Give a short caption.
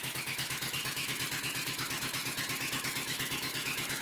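Single-cylinder marine boat engine running steadily on a test stand, with an even, unchanging beat of firing strokes.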